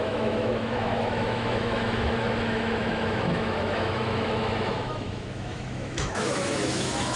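Espresso machine steam wand steaming milk in a stainless steel pitcher: a steady hiss over a low, even hum.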